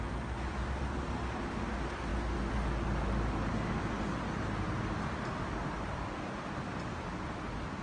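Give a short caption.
City street traffic noise: a steady wash of road sound.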